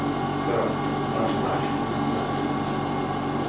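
Air abrasive unit running: a steady hiss of compressed air and abrasive powder blasting away limestone matrix, over a constant machine hum with steady tones.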